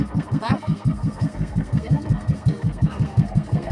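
Boat engine of a large motorized bangka running at a steady low speed, a regular chugging of about six or seven beats a second.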